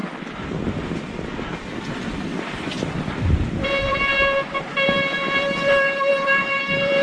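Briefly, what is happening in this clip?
Bicycle disc brakes squealing with a steady pitched tone in several stretches while braking on a descent on an e-mountain bike.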